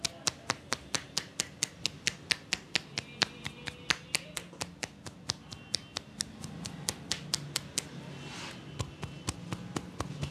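Head massage with palms pressed together, tapping the top of the head in quick sharp pats about four a second. The pats grow fainter from about seven and a half seconds in.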